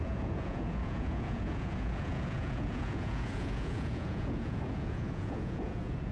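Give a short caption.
EF510 electric locomotive and the hauled 737-series EMU cars rolling past close by as the train arrives at the station: a loud, steady rumble of wheels and running gear.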